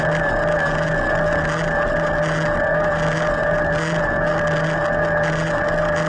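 An e-MTB's electric drive motor whines steadily at full Turbo assist, with a low hum that swells and fades in an even rhythm, a little under a second apart.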